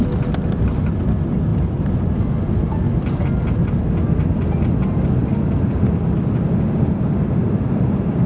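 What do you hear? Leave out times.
Cabin noise inside an Airbus A330 moving slowly on the ground after landing: a steady low rumble of the engines and the rolling gear.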